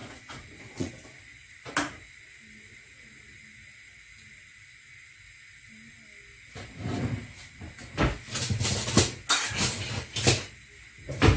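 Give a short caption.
Kitchen items being handled and set down.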